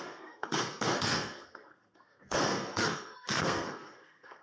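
Aerial firework shells bursting overhead in quick succession: about eight sharp bangs, irregularly spaced, each echoing briefly as it fades.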